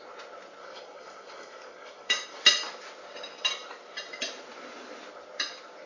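A metal fork clinking against a ceramic bowl of cut celery and tomato: several sharp clinks with a brief ring, the loudest about two and a half seconds in.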